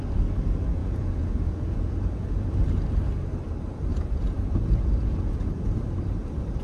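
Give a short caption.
A Toyota's engine and road noise heard from inside the cab while driving.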